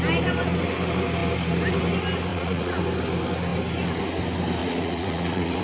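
Sonalika DI 50 RX tractor's diesel engine running steadily under load as the tractor works through a flooded paddy field's mud. Its hum stays even, with no revving.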